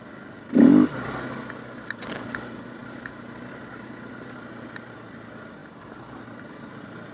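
KTM 500 EXC dirt bike's single-cylinder four-stroke engine running, with a brief loud burst of throttle about a second in. A few sharp clicks and rattles follow about two seconds in.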